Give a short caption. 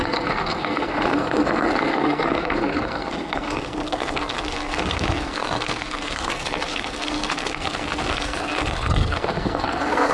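Bicycle tyres rolling steadily over a loose gravel trail: continuous crunching and crackling of gravel under the wheels, with a few low bumps.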